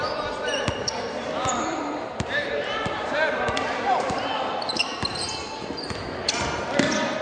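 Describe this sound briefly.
Basketball game sounds in a gym: a basketball bouncing on the hardwood floor, sneakers squeaking, and players' and spectators' voices echoing in the hall.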